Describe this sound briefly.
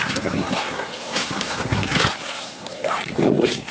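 Bare feet splashing through shallow running water, in uneven steps.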